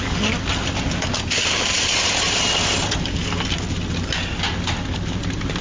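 A steady low mechanical hum, with scattered small clicks and knocks and a brief hiss about one and a half seconds in.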